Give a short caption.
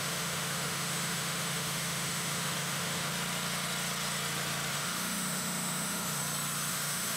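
Gas engine of a Wood-Mizer LT15 Go portable bandsaw mill running steadily.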